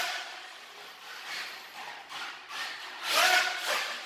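RC truck's electric motor whining as it is driven hard, rising and holding twice, with tyres scrabbling over rough ground.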